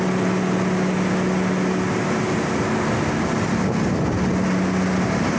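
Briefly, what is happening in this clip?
Sawdust grinder machine running: a loud, steady machine noise with a constant low hum, as the wood grinder and its cyclone dust collector work.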